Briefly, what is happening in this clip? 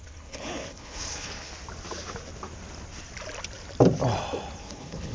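Handling noise in a small aluminium boat as a bass is landed in a net: rustling and light knocks.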